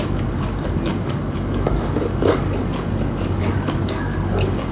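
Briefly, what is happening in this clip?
Chewing with soft wet mouth clicks, a person eating cooked mustard greens and rice by hand; a few louder clicks stand out now and then.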